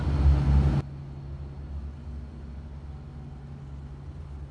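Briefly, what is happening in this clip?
Small boat's engine running steadily, a low drone.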